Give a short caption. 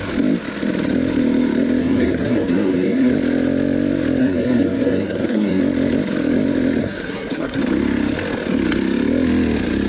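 2018 KTM 300 XC's 300 cc two-stroke single-cylinder engine, breathing through an FMF Turbine Core 2.1 silencer, revving up and falling back again and again as the throttle is opened and shut on a trail.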